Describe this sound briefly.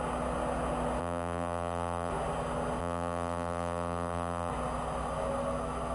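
DB class 294 diesel-hydraulic shunting locomotive running at low speed.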